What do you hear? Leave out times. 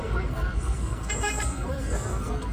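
Busy tram-stop street ambience: waiting people chattering over a steady low traffic rumble.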